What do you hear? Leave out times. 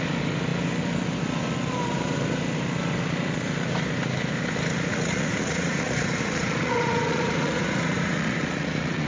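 Small gasoline engine of a Graco LineLazer 3900 line striper and its ride-on unit running steadily while painting parking-lot stripes.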